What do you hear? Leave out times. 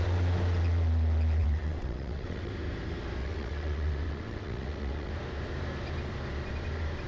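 Nissan Patrol 4WD's engine pulling up a steep dirt climb, its revs dipping and recovering several times.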